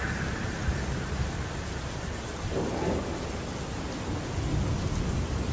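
Steady rain with low thunder rumbling underneath.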